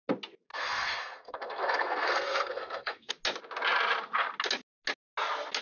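Small metal magnetic balls clicking as they snap onto a magnet-ball structure, with stretches of dry rattling between the clicks; the loudest click comes about halfway through.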